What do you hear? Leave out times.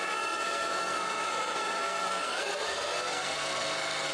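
Bridgeport VMC 600 machining centre's spindle running free, a loud steady whine of several tones.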